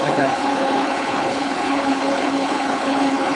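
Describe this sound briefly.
Semak 1380-watt power blender running steadily, its motor giving a loud, constant whine as it blends raw pumpkin chunks and water into a smooth puree.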